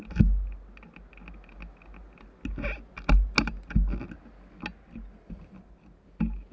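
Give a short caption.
Irregular clicks, taps and knocks from handling a 2009 Yamaha FZ1N's switches and controls as it fails to start. The engine does not run.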